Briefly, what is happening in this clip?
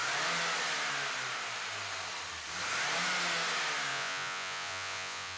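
A 2008 Saab 9-3's 2.0-litre turbocharged four-cylinder engine being snap-revved.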